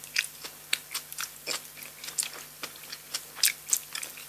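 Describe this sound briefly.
Close-miked chewing and biting of crisp food, blanched cuttlefish and raw vegetables.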